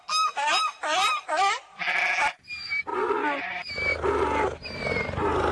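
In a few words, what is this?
animal calls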